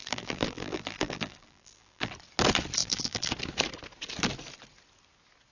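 Dry rustling and crackling close to the microphone in two bouts, the second one louder.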